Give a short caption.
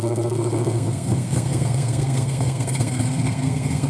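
De Tomaso Pantera's Ford 5.8 L Cleveland V8 running at low revs through its quad exhaust as the car creeps away, with a few short rises in pitch from light throttle.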